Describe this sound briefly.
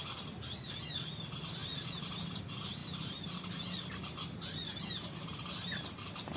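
Small birds chirping: quick, high, arched notes in runs of two or three, repeated over and over.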